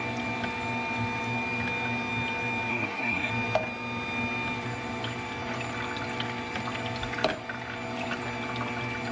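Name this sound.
juicer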